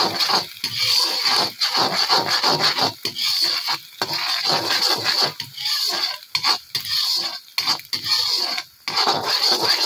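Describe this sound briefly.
Eggs sizzling in hot oil in an iron kadhai.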